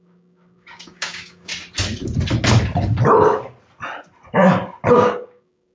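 Dog barking in a run of short, loud barks that starts about one and a half seconds in, with single barks following near the end. The barking is excitement at a laser-pointer dot the dog is chasing.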